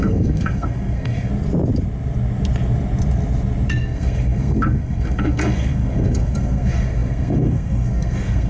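Scattered light clicks and scrapes as a new brake pad's steel backing plate is slipped into a caliper bracket's pad clips, over a steady low rumble.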